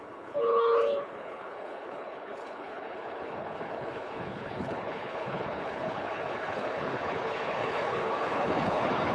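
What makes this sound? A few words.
diesel train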